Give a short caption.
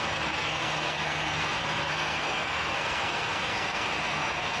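Airbus A320's twin jet engines running at taxi power: a steady rushing hum with a faint high whine.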